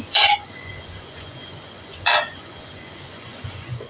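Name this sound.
ladle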